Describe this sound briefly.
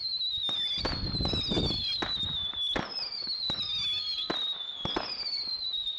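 Fireworks firing in quick succession.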